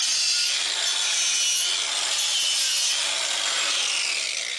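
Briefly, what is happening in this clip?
A knock with a brief metallic ring.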